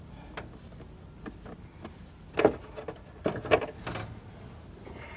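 Scattered clicks and knocks of hand tools and hard plastic parts as the truck's heater and air-conditioner box is worked loose behind the removed dashboard, with two louder knocks a little under two and a half and about three and a half seconds in.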